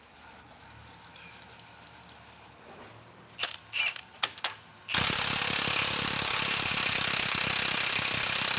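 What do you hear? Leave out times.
Cordless impact wrench hammering on a hydraulic cylinder's rod.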